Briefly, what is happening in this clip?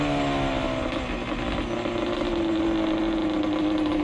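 Ported two-stroke sport ATV engine with an aftermarket expansion-chamber exhaust, riding hard with the throttle worked up and down. Its pitch rises and falls repeatedly.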